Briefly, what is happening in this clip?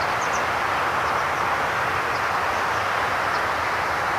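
Steady outdoor rush of noise, even in level throughout, with small birds giving short high chirps now and then.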